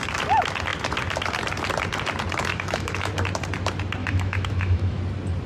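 An audience applauding by hand, the clapping thinning out and stopping about four and a half seconds in, over a low steady rumble.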